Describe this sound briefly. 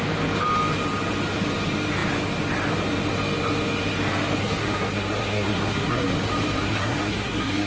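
Freight train locomotive running with a steady engine drone.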